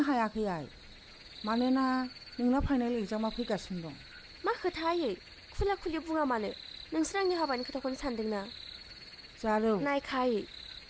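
Crickets chirping steadily, with frogs calling over them about once a second, many calls falling in pitch.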